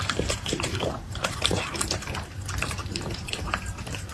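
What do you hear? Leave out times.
A poodle eating noodles from a bowl: a steady run of quick, irregular wet smacks and chewing clicks as it bites and slurps at the food.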